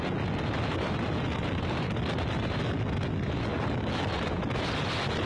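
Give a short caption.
Strong storm wind blasting the microphone amid heavy wind-driven rain: a loud, steady rush of noise with no let-up.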